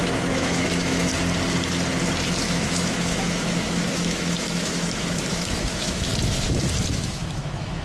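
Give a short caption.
Class 158 diesel multiple unit's engines running steadily as the train pulls away and slowly fades into the distance, with rain falling on the station.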